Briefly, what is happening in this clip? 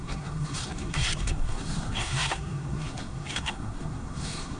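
Spatula scraping crispy baked sweet potato fries across a metal baking tray and sliding them onto a ceramic plate: a run of irregular short scrapes and rustles.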